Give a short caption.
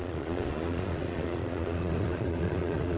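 Double-stack intermodal well cars of a freight train rolling past: a steady loud rumble of steel wheels on rail.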